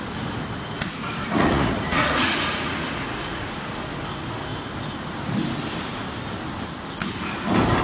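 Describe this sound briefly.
Galvanized steel coil cut-to-length line running steadily.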